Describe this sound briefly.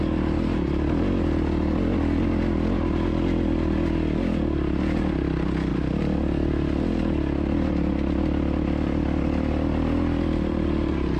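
Yamaha WR450F's single-cylinder four-stroke engine running loud and close while riding a dirt track.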